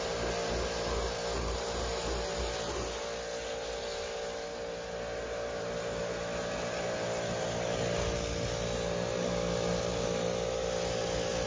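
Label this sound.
pressure washer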